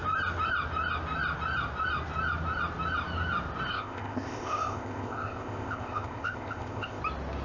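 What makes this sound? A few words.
puppy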